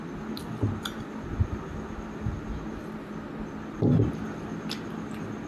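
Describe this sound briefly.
Close-up eating sounds: fingers squishing and mixing rice and curry on a plate while chewing, with small wet clicks.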